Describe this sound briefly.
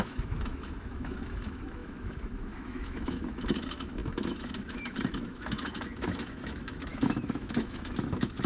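Wiegand summer bobsled running down its steel trough at speed: a steady rumble with many sharp clacks and rattles throughout.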